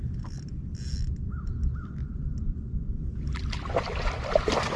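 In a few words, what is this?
fish splash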